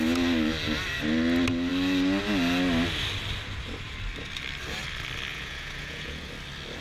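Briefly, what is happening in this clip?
KTM 250 EXC two-stroke enduro motorcycle heard on board, revving hard with the pitch wavering up and down as the throttle is worked.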